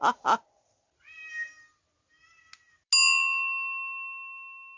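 A quick run of short meow-like squeaks ending about half a second in, then a faint meow. About three seconds in comes a single bright bell ding, the loudest sound, which rings and fades away slowly over about two seconds.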